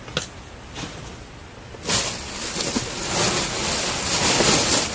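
Clothing rustling as garments are handled close to the microphone, starting about two seconds in and lasting about three seconds, after a soft click near the start.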